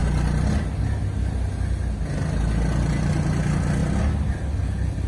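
Ferry's engine running with a steady low rumble.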